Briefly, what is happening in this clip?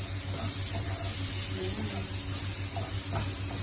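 Meat pieces sizzling in oil in a nonstick wok as a wooden spatula stirs them, a steady frying hiss with a few light scrapes of the spatula; the meat is being browned until crispy.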